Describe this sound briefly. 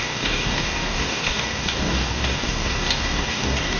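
Water running from a faucet in a thin steady stream, with small irregular splashes and drips.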